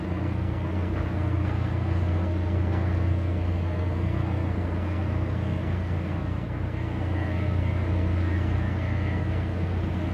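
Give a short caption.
Narrowboat's inboard diesel engine running steadily at cruising speed, a low even hum.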